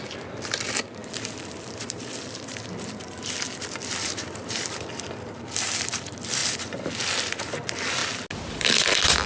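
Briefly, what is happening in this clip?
Slime ASMR handling sounds. First, faint crackling as a knife slices through a foam-bead slime ball.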